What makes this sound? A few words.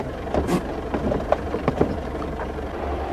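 vehicle engine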